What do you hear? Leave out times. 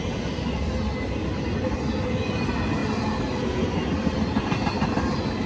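Freight train cars loaded with double-stack containers and highway trailers rolling past: a loud, steady rumble and clatter of steel wheels on the rails.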